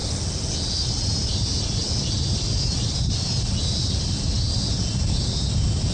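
Steady high-pitched chirring of an insect chorus, crickets or similar, with a couple of faint low thumps.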